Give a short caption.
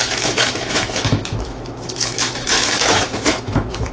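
Foil trading-card pack wrappers crinkling and being torn open by hand.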